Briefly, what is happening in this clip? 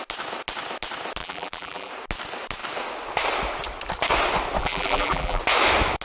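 Semi-automatic pistol fired in rapid strings, some thirty shots, many in quick pairs.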